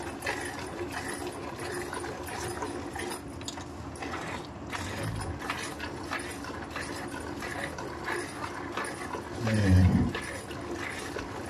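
Milk squirting from a cow's teats into milk in a steel pot during hand milking, a steady rhythm of short hissing spurts as the hands squeeze in turn. A brief low sound comes near the end.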